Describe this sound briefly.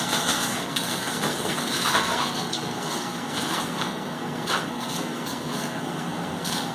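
Steady background noise with a few faint, brief clicks and rustles.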